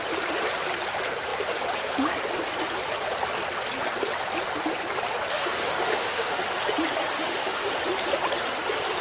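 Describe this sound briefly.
Steady rushing sound of flowing water, an even hiss with a fine bubbling texture and no other events.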